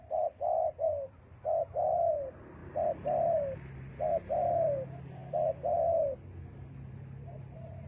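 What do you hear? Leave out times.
Spotted dove (tekukur) cooing: short, slightly falling coos in repeated phrases of two or three notes with pauses between. It is the male's call to rivals.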